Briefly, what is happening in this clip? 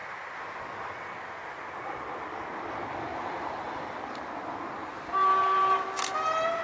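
SU42 diesel locomotive approaching from a distance, its running noise slowly building.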